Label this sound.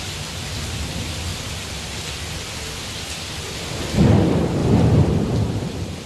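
thunderstorm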